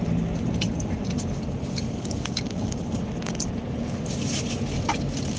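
Car cabin noise while driving: a steady low hum from the engine and road, with scattered small clicks and rattles. It starts after a brief silent dropout, and a brighter rustling hiss comes in near the end.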